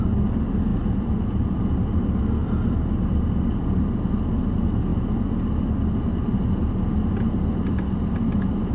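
BMW 540i's turbocharged inline-six idling, heard as a steady low hum from inside the cabin. A few light clicks come near the end as the iDrive controller is turned through the menus.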